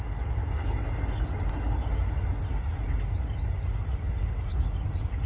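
Steady low rumble of outdoor background noise, with faint scattered high chirps of Eurasian tree sparrows.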